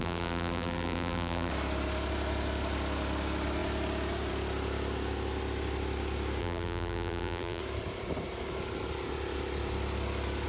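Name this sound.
air compressor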